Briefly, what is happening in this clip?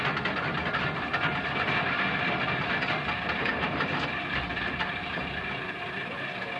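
Heavy salvage-ship machinery such as winch gear running.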